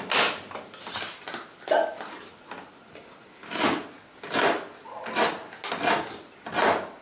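Kitchen knife chopping peeled parsnip into small cubes on a cutting board: a series of sharp knocks about one a second, with a short pause about two and a half seconds in.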